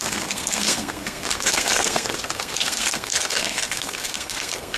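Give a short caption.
Sheet of paper towel being crumpled and folded in the hands.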